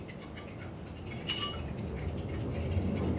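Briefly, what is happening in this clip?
Eggs being whisked with a metal utensil in a ceramic bowl, the utensil clinking rapidly against the bowl's side.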